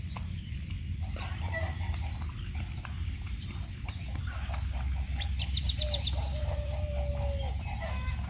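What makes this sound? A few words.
wind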